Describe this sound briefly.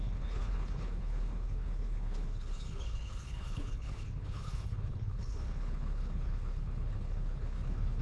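Hyundai-engined bus driving, heard from inside the passenger cabin: a steady drone of engine and road noise.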